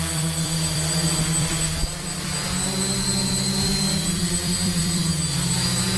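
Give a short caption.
Drone's electric motors and propellers running in flight: a steady hum whose pitch shifts with the throttle.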